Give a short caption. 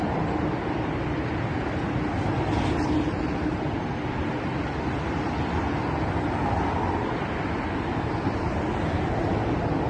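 Dense road traffic passing close by on a multi-lane road: a steady rush of car engines and tyre noise.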